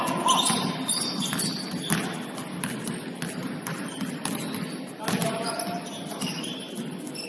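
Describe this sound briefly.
Basketball game sounds: a ball bouncing repeatedly on the court, with scattered players' voices calling out.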